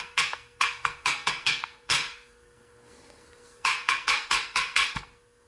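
Quick runs of light metallic taps, about five a second, as a mortise lock cylinder is tapped and worked to free its pins. A run of about two and a half seconds, a pause of about a second and a half, then a shorter run.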